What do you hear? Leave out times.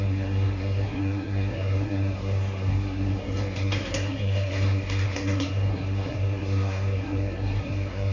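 Steady low mechanical hum, like a fan or household appliance running, with a few faint clicks over it.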